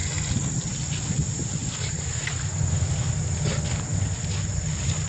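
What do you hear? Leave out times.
Steady high-pitched drone of field insects over a low rumble, with the rustle of footsteps through tall grass and a few faint clicks.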